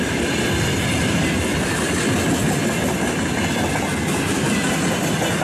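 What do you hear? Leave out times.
Freight train of rail tank cars rolling past, its steel wheels running over the rails in a steady, loud clatter with a thin high ring.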